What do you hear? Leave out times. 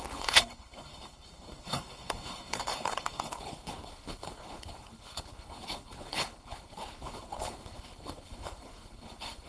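A dog running around on a couch: scattered scrapes, knocks and clicks from its scrambling on the cushions over a steady low rumble.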